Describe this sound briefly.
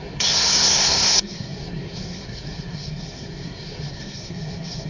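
Aerosol spray can spraying onto a black and white micarta knife handle to impregnate it: a short puff.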